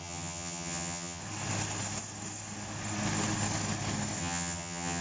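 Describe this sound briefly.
Bundespolizei Super Puma helicopter running on the ground with its rotor turning, before lift-off: a steady high turbine whine over a low drone.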